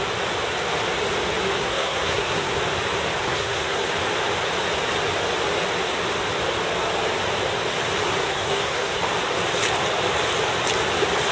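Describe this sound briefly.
Steady wash of pool water noise as a swimmer sculls face-down through the water.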